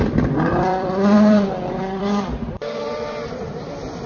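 A World Rally Car's turbocharged four-cylinder engine revs hard through gear changes as the car speeds away, its pitch rising and falling. The sound cuts off abruptly about three seconds in, and a second rally car's engine is then heard faintly, growing louder as it approaches.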